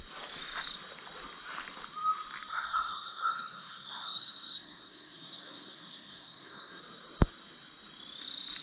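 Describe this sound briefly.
Night insects chirring.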